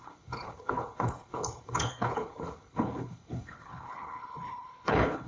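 The metal overarm dust-collection arm of a table saw being handled and swung aside: a run of clanks and knocks, a short steady squeak, then one loud thump a little past four and a half seconds in as it comes to rest.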